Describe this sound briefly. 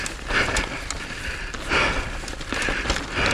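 Edges scraping and sliding on snow in a series of turns, with repeated scrapes over a steady low rumble.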